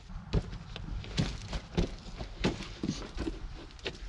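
A series of sharp knocks, about five, unevenly spaced, the loudest near the middle.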